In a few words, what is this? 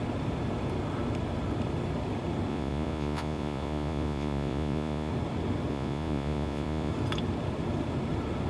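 freight train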